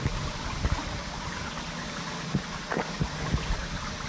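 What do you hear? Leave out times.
Water running steadily through an apple flume in a wet-dump unloading line, with irregular low knocks of floating apples bumping against one another and the flume walls.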